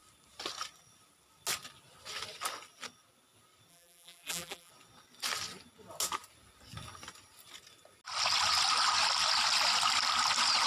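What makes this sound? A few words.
snapping stalks, water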